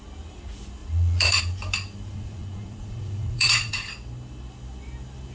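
A metal fork clinking against a bowl of beaten egg while egg wash is dabbed on with it: two sharp ringing clinks, about a second and a half and about three and a half seconds in, with a lighter tap between them. A low steady hum runs underneath.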